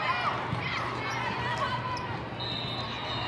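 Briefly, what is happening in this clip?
Volleyball being played in a large hall: the ball struck in rallies, with players and spectators talking and calling out throughout.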